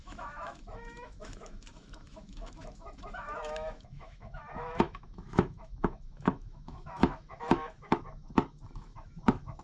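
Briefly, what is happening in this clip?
Domestic chickens clucking and calling on and off, with a rooster crowing.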